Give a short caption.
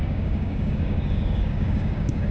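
Footballers shouting to each other across an outdoor pitch during play, with a few sharp knocks of the ball being kicked. A steady low hum runs underneath.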